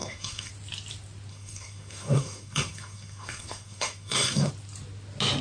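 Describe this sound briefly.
Metal spoon clinking and scraping against a ceramic plate and a glass mixing bowl as pork slices are pushed into marinade and stirred.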